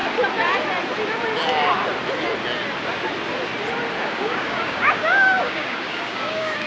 Rue Saint-Sulpice, Montréal, QC, Canada - Notre-Dame Basilica of Montreal & Place D’Armes
Recording of multiple groups of people playing and enjoying their time in the public space across the Basilica. Multiple languages are being spoken, highlighting some of the cultural diversity Montreal represents. A bell is struck in the background.
Montréal, Québec, Canada